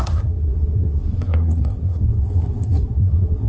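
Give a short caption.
Clear cellophane sweet wrappers crinkling and crackling as they are handled and pulled open, in bursts.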